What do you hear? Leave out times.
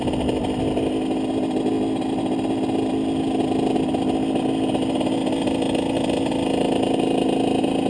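Dirt bike engine running steadily under the rider.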